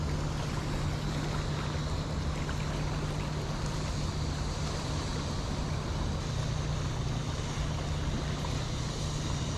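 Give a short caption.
Steady rushing of river water under a constant low droning hum, unchanging throughout.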